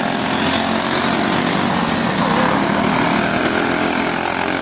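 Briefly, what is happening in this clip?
Small go-kart engine running hard around a dirt oval.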